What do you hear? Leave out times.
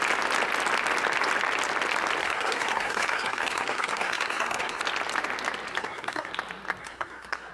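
Large audience applauding steadily.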